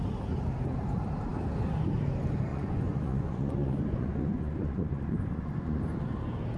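Steady rumble of wind on the microphone of a moving bicycle, with the tyre noise of cars on the street swelling and fading.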